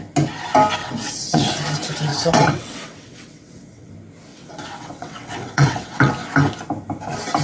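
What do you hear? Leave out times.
Wooden spoon stirring a thin sugar-and-Worcestershire sauce in a stainless steel saucepan while the sugar dissolves, with irregular knocks and scrapes against the sides of the pot.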